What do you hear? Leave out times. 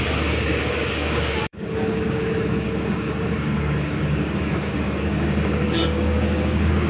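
Engine and road noise inside a moving bus, the engine note shifting in pitch a few times.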